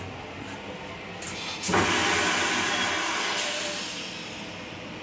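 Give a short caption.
Long Island Rail Road M9 railcar toilet flushing.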